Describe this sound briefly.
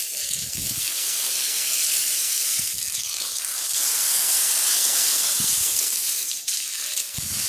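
Garden hose spray nozzle hissing as its jet of water hits the plastic mesh filter of a window air conditioner, rinsing the dust out of it. The spray eases off briefly a few times, and a few soft low thumps come through.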